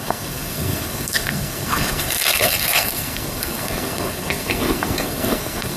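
A bite into a flaky puff-pastry cream horn, with a crunch about two seconds in, then quiet chewing with small scattered mouth clicks.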